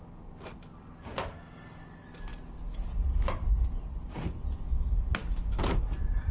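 Scattered knocks and taps, about six in all, from fitting a stainless stovepipe through a wall by hand. A heavy low rumble sets in about two seconds in and stays under the knocks.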